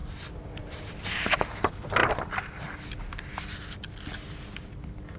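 Handling noise at a lectern: scattered small clicks and a rustle, busiest about one and a half seconds in, over a steady low room hum.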